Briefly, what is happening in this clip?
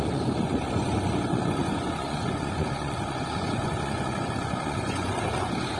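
Sonalika Sikander 47 RX tractor's diesel engine running steadily under load as it pulls a disc harrow through the soil. It grows gradually fainter as the tractor moves away.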